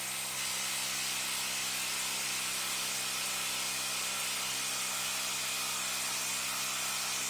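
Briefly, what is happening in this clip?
Milwaukee 2850-20 M18 brushless 1/4-inch hex impact driver hammering continuously at a steady, even pitch as it drives a 4.5-inch lag screw into a wood log.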